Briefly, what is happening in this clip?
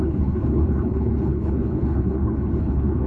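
Steady low rumbling background noise.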